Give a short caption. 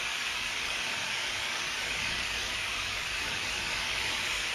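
Gravity-feed spray gun hissing steadily as it sprays 2K sealer.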